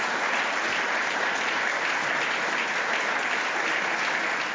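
Audience applauding steadily after a lecture, a dense, even clapping.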